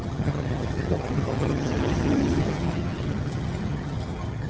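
Ferris wheel turning with riders aboard: a steady mechanical rumble with a faint low hum, a little louder in the middle.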